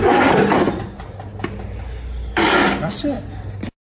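Hinged plastic hood of a Hunter benchtop brake lathe being lowered and knocking shut: a short clattering rustle lasting under a second, then a light click.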